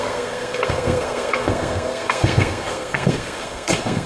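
Footsteps of someone walking across a motorhome's floor: a soft thud about every three-quarters of a second, each with a light click, then a sharper knock near the end.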